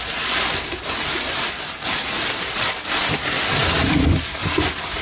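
A thin plastic bag rustling and crinkling as it is grabbed and pulled about by hand, with a few soft knocks of the contents shifting near the end.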